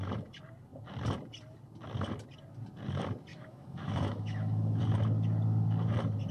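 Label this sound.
truck engine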